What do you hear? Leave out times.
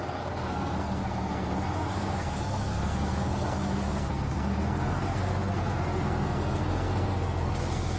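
Truck engine running.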